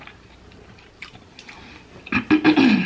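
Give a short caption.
Close-miked chewing of a mouthful of barramundi fish, with soft wet mouth clicks and smacks.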